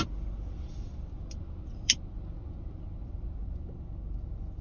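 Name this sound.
car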